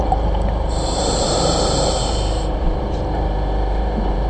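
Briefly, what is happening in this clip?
Scuba diver breathing through a regulator underwater.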